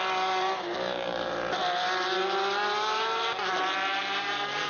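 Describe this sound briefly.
Porsche 911 RSR (991.2) race cars' mid-mounted 4.0-litre flat-six engines on open exhaust, accelerating hard through upshifts. The pitch climbs, drops sharply at each gear change and climbs again, over and over, as several cars go by one after another.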